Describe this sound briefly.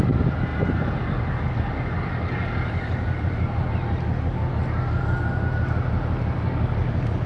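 Steady low rumble of a large ship's diesel engines.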